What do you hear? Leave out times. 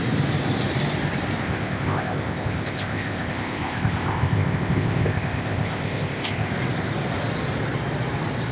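Busy street traffic: motorcycles, auto-rickshaws and cars running, with a steady low engine drone throughout.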